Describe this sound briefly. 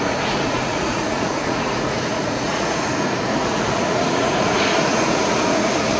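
Model gas turbine of an RC Lockheed T-33 jet in flight.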